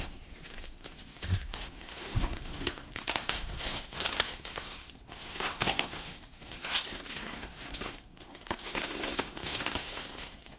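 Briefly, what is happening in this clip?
Clear plastic shrink-wrap film being slit with a knife and peeled off a box, crinkling and tearing in an irregular run of rustles and rips.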